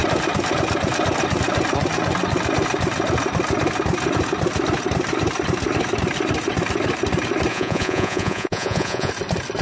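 BEST hopper-cooled single-cylinder kerosene stationary engine, made by Sekiya Nōki, running steadily. Its firing strokes and mechanical knocks make an even, rhythmic beat.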